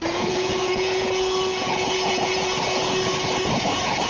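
MECO cordless handheld vacuum switching on about a quarter second in and running with a steady whine over a rush of air. Frequent small crackles are heard as it picks up crud from the car carpet.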